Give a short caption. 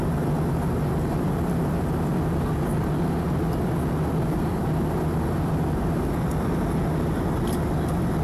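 Steady, loud cabin drone of a Boeing 717 in flight: its tail-mounted Rolls-Royce BR715 turbofans and the rush of air past the fuselage, with a steady low hum underneath.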